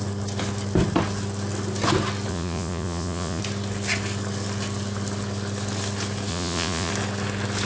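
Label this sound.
pepper mill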